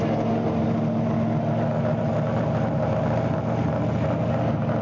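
Lotus LT5 5.7-litre 32-valve V8 of an Opel Kadett C hillclimb car idling loudly and steadily.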